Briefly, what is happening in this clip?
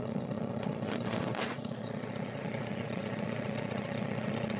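A small dumper truck's BMC A-series four-cylinder Mini engine idling steadily.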